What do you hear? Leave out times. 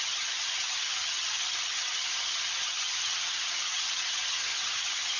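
Vegetables frying in oil in a nonstick wok pan, a steady sizzle.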